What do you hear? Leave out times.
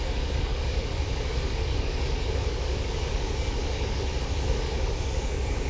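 Steady, loud rumbling drone aboard a moving car ferry, from its engines and the sea rushing past the hull.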